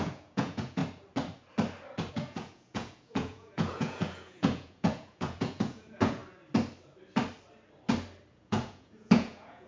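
A run of sharp knocks or thumps, about two to three a second at an uneven pace, each one dying away quickly; they come a little slower near the end.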